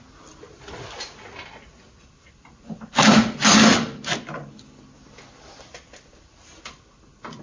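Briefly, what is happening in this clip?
Cordless impact driver run in short bursts on the brake caliper bolts of a Polaris Ranger's front wheel, loosening them to take the caliper off; three spells of bursts with pauses between.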